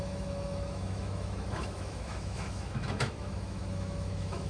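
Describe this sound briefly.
A steady low mechanical drone with a faint held tone, broken now and then by sharp clicks and scrapes of plastic toy trucks and a toy excavator being pushed through sand.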